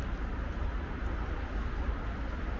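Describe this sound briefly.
City street traffic rumbling steadily.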